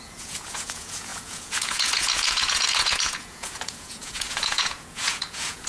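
Small plastic clicks and scraping as an Action Army AAP-01 airsoft pistol is handled in a CTM AAP01 polymer belt holster. There is a dense run of quick clicks and rubbing lasting about a second and a half, starting about one and a half seconds in, then a few fainter clicks.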